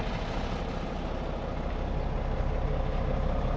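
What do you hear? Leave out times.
Diesel engine of a 2021 International LoneStar truck tractor idling steadily.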